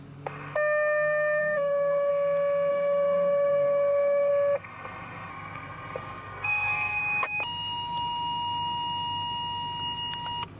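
Two-tone sequential paging alert from a fire and ambulance radio dispatch, heard over a radio: a one-second steady beep stepping to a slightly lower three-second tone, then after a short pause a second pair, a one-second tone stepping to a three-second tone. These tones page the fire department and ambulance crew to a call.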